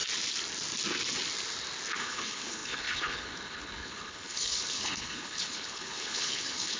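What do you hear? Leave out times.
Water pouring from a plastic watering can and spattering onto soil and young seedlings: a steady spattering with many small splashes.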